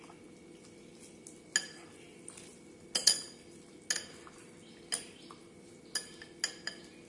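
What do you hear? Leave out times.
A hand mashing soft food in milk in a glass bowl.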